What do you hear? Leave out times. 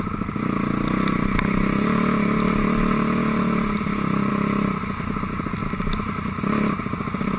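2006 Honda CRF250R dirt bike's single-cylinder four-stroke engine running as it is ridden along a trail.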